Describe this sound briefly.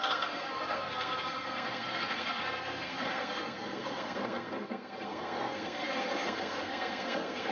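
Direct Rail Services Class 68 diesel-electric locomotive, with its Caterpillar V16 diesel, running past as it hauls empty intermodal container flat wagons, the engine note over the rumble and clatter of the wagons.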